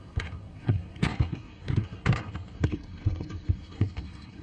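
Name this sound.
boat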